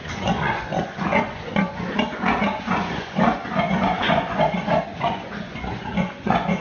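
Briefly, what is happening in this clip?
Many pigs grunting at once in a sow barn.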